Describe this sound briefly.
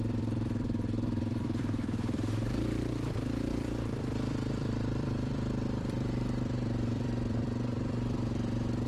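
ATV engine running at a steady, unchanging speed.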